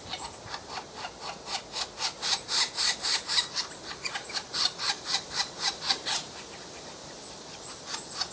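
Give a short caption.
European green woodpecker nestlings begging from inside the nest hole.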